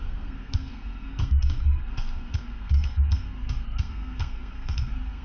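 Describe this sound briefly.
Irregular clicking of a computer keyboard and mouse, some clicks with soft low thumps under them.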